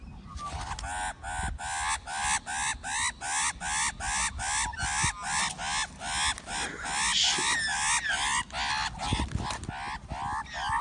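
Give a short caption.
Australian magpies squawking during a fight.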